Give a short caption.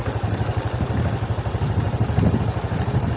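Motorcycle engine running at low speed, a rapid, even low pulse, as the bike rolls forward.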